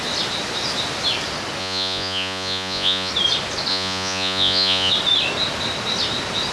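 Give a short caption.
Morning birdsong: many short, high chirps repeating and overlapping all through, over a faint steady background hiss.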